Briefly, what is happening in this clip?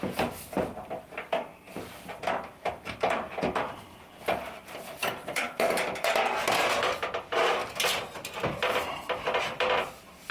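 A wrench clinking and knocking against a stainless steel sink while its water supply hose fitting is tightened: many irregular metal clicks and taps.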